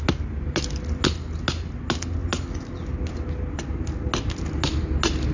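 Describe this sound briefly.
Knife blade of a Kubey 269 (12 cm, flat grind) chopping machete-style into a thin upright wooden branch.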